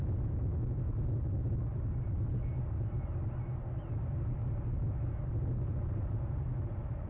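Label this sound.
rumble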